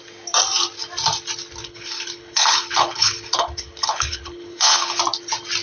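A metal spoon tapping and scraping against a ceramic plate as crisp fried snack pieces are tossed and stirred, in irregular clinks and short scrapes. A steady low hum sits underneath.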